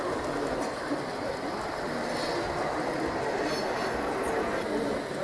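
Z-scale model train of tank wagons rolling past along the track, a steady running sound of the tiny wheels on the rails.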